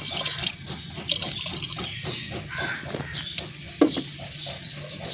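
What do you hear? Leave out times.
Liquid trickling and splashing into a plastic backpack sprayer tank, with small clicks and knocks of a bottle and cap being handled.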